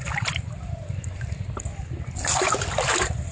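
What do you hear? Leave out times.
Shallow paddy-field water splashing and sloshing as a bamboo polo fish trap is worked through it, with water pouring off the trap's slats when it is lifted.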